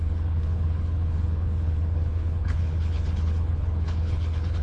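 Car engine running steadily with a deep, even drone that does not rise or fall. There is a sharp click about halfway through and a short run of faint ticks near the end.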